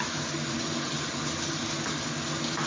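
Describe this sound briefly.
Kitchen knife cutting tomatoes on a plastic cutting board: a few scattered soft taps of the blade on the board.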